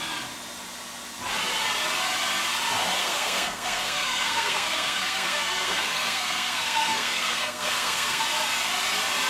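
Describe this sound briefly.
Doosan MV6030 vertical machining center moving its axes at rapid traverse in a series of back-and-forth moves with brief stops between them.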